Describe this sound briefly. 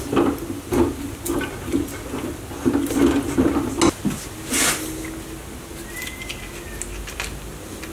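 Mini lathe's motor running steadily with a low hum while a twist drill bores into a cold drawn steel pin held in the chuck.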